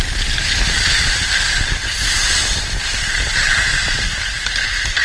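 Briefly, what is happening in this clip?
Skis hissing and scraping over snow on a downhill run, swelling and fading with each turn, over a steady low wind rumble on the microphone.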